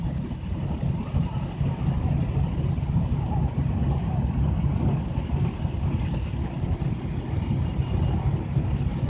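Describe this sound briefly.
Steady low drone of heavy diesel engines running, as from fire apparatus at a working fire.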